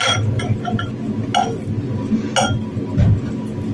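Metal fork clinking against a ceramic bowl while eating: three light clinks, the first the loudest, and a soft thump near the end.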